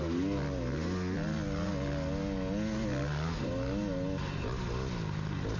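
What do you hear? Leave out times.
Enduro dirt bike engine revving up and down over and over as it is ridden through soft sand, heard from the rider's own bike.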